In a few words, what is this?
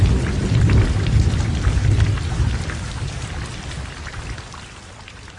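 rain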